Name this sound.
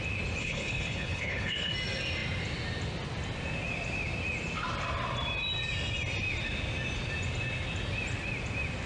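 wild turkey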